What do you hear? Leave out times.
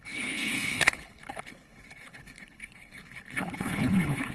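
Underwater gurgling and rushing of water and bubbles at the camera, coming in bursts with quieter stretches between.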